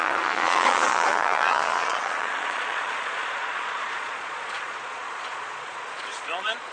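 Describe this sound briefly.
A car driving past at close range.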